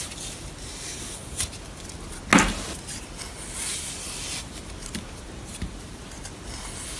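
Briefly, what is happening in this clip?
Knife blade and a ridged plastic tool cutting and scraping a bar of soap.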